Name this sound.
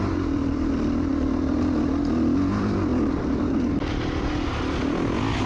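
motorcycle engine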